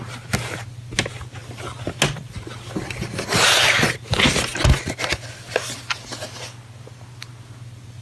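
Handling noise from a plastic VHS cassette and its cardboard slip case: scattered clicks and knocks, a short scraping rustle around three and a half seconds in, and a sharp knock about four and a half seconds in, the loudest sound, with a low steady hum underneath.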